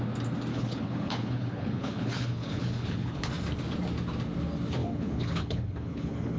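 Elevator car in motion: a steady low rumble and hum with scattered clicks and rattles, cutting off abruptly near the end.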